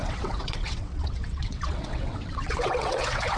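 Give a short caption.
Seawater surging in and draining out of the gaps between concrete tetrapod blocks, in irregular swells.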